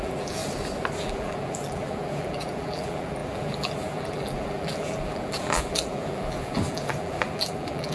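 A person eating rice vermicelli with a metal spoon: chewing, with scattered short clicks and scrapes of the spoon in the paper-wrapped food, over a steady room hum.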